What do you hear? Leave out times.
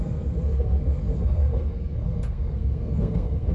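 Moving passenger train heard from inside the carriage.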